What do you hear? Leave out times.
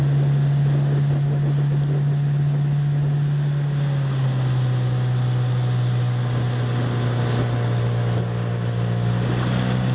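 Motorboat engine running steadily at a constant speed, its pitch stepping slightly a few times.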